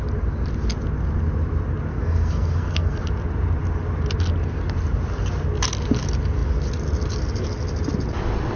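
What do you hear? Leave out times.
Steady low rumble with a few light clicks and ticks scattered through it.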